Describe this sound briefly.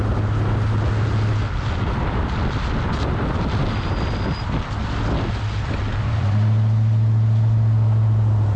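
Pickup truck driving on pavement.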